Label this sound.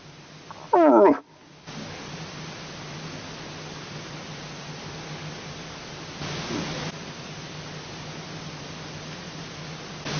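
moose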